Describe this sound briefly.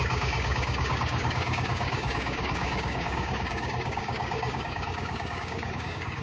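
Engine of a self-propelled grain thresher running as the machine drives off.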